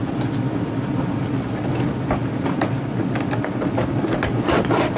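Cardboard box being opened and handled: scattered small clicks and scrapes of the flaps, with a louder flurry of rustling about five seconds in, over a steady low hum.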